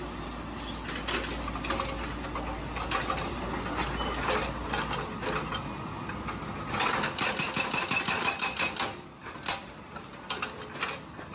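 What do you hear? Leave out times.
Hydraulic breaker on a Komatsu PC200 excavator hammering a concrete road slab in several bursts of rapid blows, with the excavator's diesel engine running steadily between them.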